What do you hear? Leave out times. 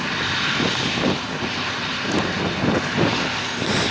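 Massey Ferguson 6190 tractor's six-cylinder diesel running steadily under load while it pulls a Welger AP830 small square baler baling straw.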